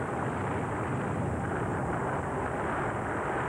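Large forest fire burning, a steady, unbroken rushing noise with no separate crackles standing out.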